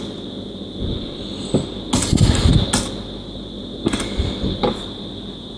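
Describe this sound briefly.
A few sharp clicks of the laptop's pointer buttons as install dialog boxes are confirmed.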